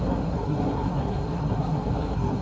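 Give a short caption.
A steady low mechanical hum.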